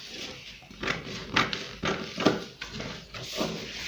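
Scissors snipping through a paper pattern: a series of short, crisp cuts at an uneven pace, about two a second.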